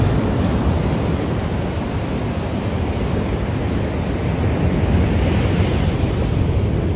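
Steady rush of sea surf and wind, with a low rumble of wind on the microphone. The rush swells a little about five and a half seconds in.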